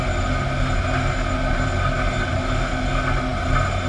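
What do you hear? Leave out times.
Steady din of sawmill machinery: lugged chain conveyors and rollers running under a load of wooden fence boards, with a steady hum and a few short knocks.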